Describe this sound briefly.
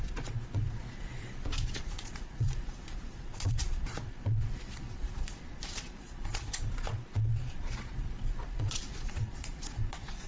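Trading cards being handled and sorted by hand on a table: scattered light clicks and flicks of card edges.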